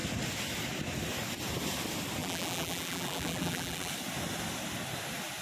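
Wind buffeting the microphone over waves washing and breaking against the rocks of a sea breakwater: a steady, low rumbling rush with no break.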